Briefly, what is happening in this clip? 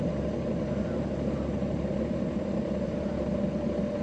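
Inside a NABI 40-SFW transit bus, its Caterpillar C13 ACERT diesel engine and ZF Ecomat six-speed automatic transmission running.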